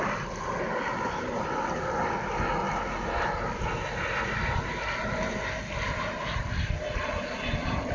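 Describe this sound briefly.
Steady engine drone over a low rumble.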